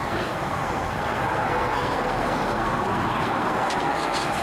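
Steady faint hiss with a few light clicks about four seconds in, from hands handling parts inside an automatic transmission case.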